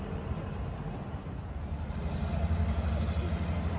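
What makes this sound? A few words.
tractor engine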